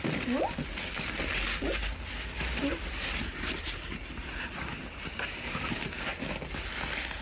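Nylon sleeping-bag stuff sack rustling as it is handled and its drawstring pulled, with small scattered crinkles and taps; the handling is loudest right at the start.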